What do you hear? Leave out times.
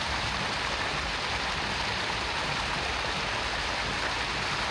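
Small spring-fed cascade: clear water pouring over a low rock lip out of a pool, a steady, unbroken splashing rush.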